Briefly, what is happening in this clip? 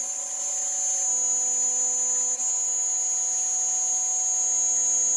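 CNC machining-centre spindle running an end mill through aluminium profile, milling a slot: a steady high-pitched whine over a lower cutting tone.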